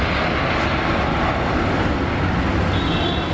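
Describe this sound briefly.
Airbus A320-family jet airliner's engines running loud on the runway.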